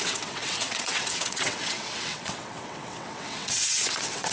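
A paper envelope being handled and opened: light paper rustles and small taps, with a short louder rasp of paper about three and a half seconds in.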